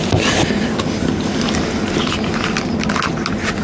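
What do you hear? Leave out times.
Sparse small clicks and light handling noise over a faint steady room hum.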